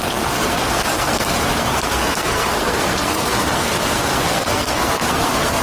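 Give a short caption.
Steady rain falling, an even hiss dotted with scattered sharper ticks of individual drops.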